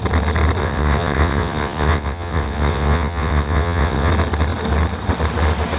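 Wind buffeting a bicycle-mounted camera's microphone while riding, with road rumble from the tyres and scattered light clicks and knocks as the bike rolls over the pavement.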